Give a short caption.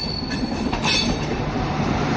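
Indian Railways express coaches rolling slowly past as the train departs: a continuous wheel-on-rail rumble with repeated clatter and brief metallic wheel squeals.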